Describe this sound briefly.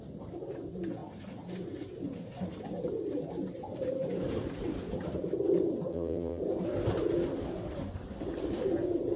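Alföldi-Körösi tumbler pigeons cooing, low repeated coos overlapping one another without a break.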